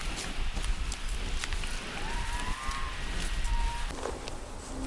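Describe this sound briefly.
Wind buffeting the microphone: a steady, uneven low rumble.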